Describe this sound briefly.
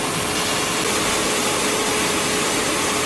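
Steady jet noise heard inside a Tornado GR4's cockpit in flight: the rush of airflow over the canopy mixed with the run of its two RB199 turbofans, carrying a steady hum.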